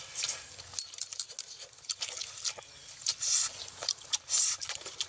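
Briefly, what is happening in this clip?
A metal spoon tapping and scraping on an eggshell as the egg is cracked and picked open, with many irregular sharp clicks and a few short hissing scrapes.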